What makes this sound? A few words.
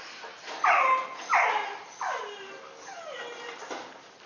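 dog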